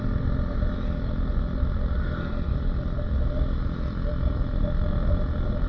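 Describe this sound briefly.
Motorcycle engine running steadily under way, with wind rumbling on the microphone.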